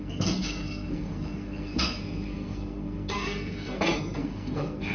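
A handful of short knocks and clinks from kitchen utensils and dishes being handled on a table and worktop. The loudest knock comes about two seconds in.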